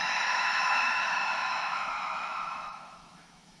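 A long, audible exhale through the mouth, like a sigh, lasting about three seconds and fading out near the end. It is the out-breath that goes with a pelvic tilt in downward-facing dog.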